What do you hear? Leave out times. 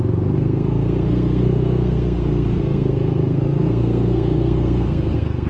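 Yamaha YFZ450R sport ATV's single-cylinder four-stroke engine running under the rider at low speed.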